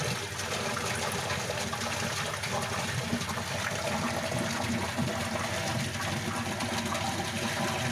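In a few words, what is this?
water flow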